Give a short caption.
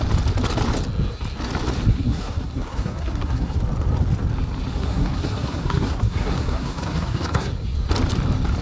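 Mountain bike riding down a dirt trail: wind buffeting the microphone and tyres rolling over the ground, with the bike rattling and knocking over bumps.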